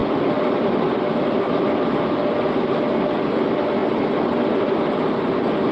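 Steady engine and road noise inside a truck's cab cruising at highway speed, with a faint steady hum.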